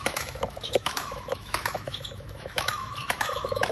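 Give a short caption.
Speedball rackets hitting the ball tethered to the central pole in a fast doubles rally.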